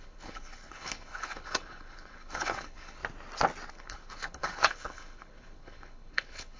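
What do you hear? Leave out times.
Sheets of old, stiff paper rustling and crinkling as hands fold, shift and smooth them flat, with a few sharper paper crackles.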